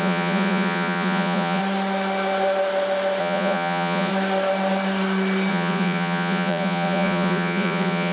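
Bosch random-orbit sander running at a steady speed with 180-grit paper, sanding rust and grime off a table saw's metal rip fence. It gives a steady whine.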